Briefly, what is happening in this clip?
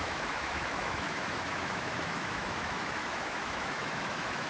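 Running water of a stream rushing steadily, an even hiss with no breaks or changes.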